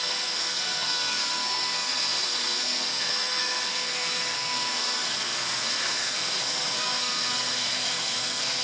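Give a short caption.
A 10 hp electric chainsaw mill ripping a pine log lengthwise: a loud, steady whine of motor and chain over the noise of the cut.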